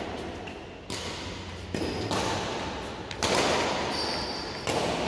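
Badminton rackets striking a shuttlecock in a rally, four sharp hits about a second apart, each ringing on in the reverberant hall.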